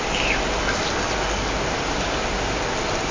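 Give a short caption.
Batter and oil sizzling steadily in the cells of a gas takoyaki pan.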